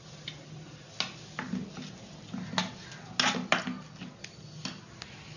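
Steel spoon scraping and clinking against a small stainless-steel kadai as thick chickpea chutney is stirred. There are several sharp knocks, the loudest about three seconds in, over a low steady hum.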